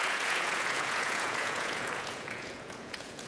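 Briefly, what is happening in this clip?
Audience applauding steadily.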